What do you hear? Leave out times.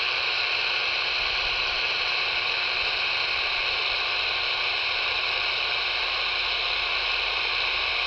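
Steady shortwave static hiss from a Tecsun portable radio's small speaker, tuned to 9580 kHz. No programme comes through: Radio Australia is off the air on that frequency, so only band noise is heard.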